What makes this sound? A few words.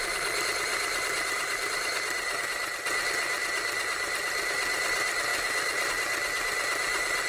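sewing machine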